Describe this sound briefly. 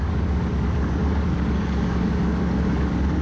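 Robinson R22 helicopter's piston engine and rotors running at a hover, heard inside the cabin as a steady low drone.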